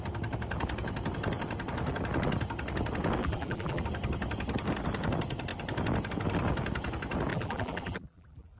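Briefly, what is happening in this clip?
Boat engine running with a rapid, even pounding beat, mixed with wind and water noise as the small fishing boat crosses rough sea.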